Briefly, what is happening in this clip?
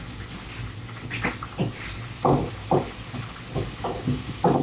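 Food stir-frying in a metal wok on a gas burner: a utensil scrapes and clicks against the pan while the food sizzles.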